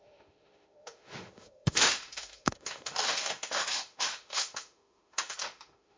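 Close rustling and handling noise from a phone being moved about, in irregular bursts, with two sharp knocks about one and a half seconds in and just under two and a half seconds in.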